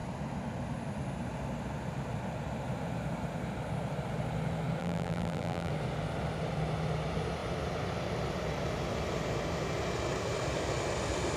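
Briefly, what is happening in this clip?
Engine noise of a Boeing 727 cargo jet moving slowly across the ramp with a tow tug: a steady rumble and hiss that grows louder as it nears.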